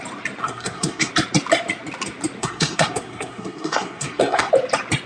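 Wire whisk beating raw eggs in a glass bowl: a quick, uneven run of light clicks and taps as the tines strike the bowl.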